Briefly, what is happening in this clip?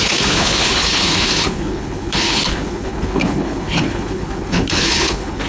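Powered lift gate on the back of a bus car hauler lowering.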